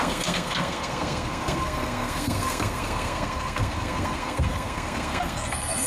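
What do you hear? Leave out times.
Acco side-loading recycling truck running close by as its hydraulic arm lifts and tips wheelie bins, with short air hisses and knocks of the bins.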